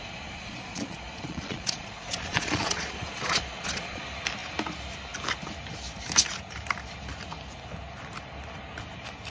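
Hands handling clear plastic binder sleeves and sheets of stickers: crinkling, rustling and small taps as a page of the ring binder is turned and the sticker sheets are picked up and fanned out. The handling is busiest in the first half, with one sharp click about six seconds in, then thins to light ticks.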